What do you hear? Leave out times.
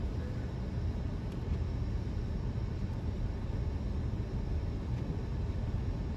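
Steady low rumble inside a moving car's cabin: engine and tyre noise while driving along a snow-covered road.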